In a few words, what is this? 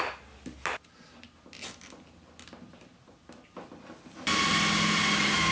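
hammer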